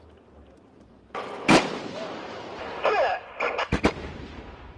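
Heavy artillery firing: a loud report about one and a half seconds in, trailing off into a long rolling echo, then a quick run of further sharp reports around three to four seconds in. The guns are 155 mm self-propelled howitzers.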